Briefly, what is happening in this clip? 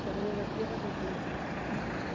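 A vehicle engine running steadily, with indistinct voices and a few sharp knocks.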